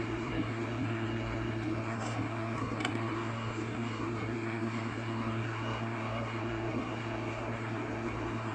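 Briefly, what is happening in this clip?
A fishing boat's engine running steadily with a constant low hum, with a few faint clicks now and then.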